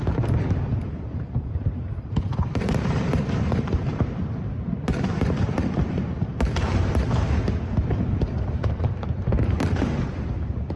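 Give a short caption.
Fireworks display.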